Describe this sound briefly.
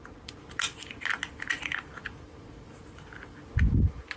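Miniature plastic Licca-chan doll-kitchen pieces being handled: a run of light plastic clicks and taps.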